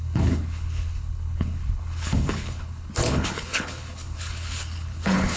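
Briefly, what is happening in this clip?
A long wooden framing board being handled and bumped against a steel scaffold: a handful of separate hollow knocks and thunks.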